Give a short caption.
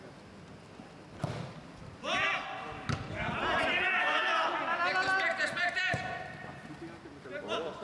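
Men's voices calling out across a training pitch.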